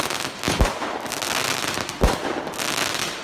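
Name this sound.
fireworks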